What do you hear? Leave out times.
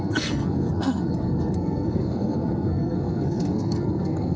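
Steady cabin noise of a jet airliner in flight, the turbofan engines and rushing air heard from a window seat, even and unchanging.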